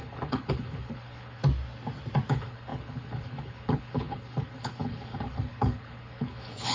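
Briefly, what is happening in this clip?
Scattered clicks and knocks of hardware and a tool being handled.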